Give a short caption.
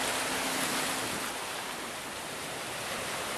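Sea waves washing onto a rocky shore.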